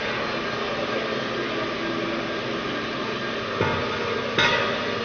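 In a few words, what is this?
go-kart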